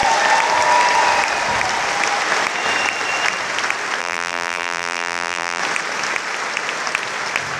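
Audience applauding in a theatre. The clapping grows a little quieter, with individual claps standing out more as it goes, and it cuts off suddenly near the end.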